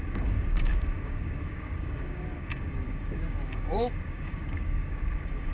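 Car cabin noise while driving: a steady low rumble of engine and tyres on the road, with a couple of sharp clicks about half a second in.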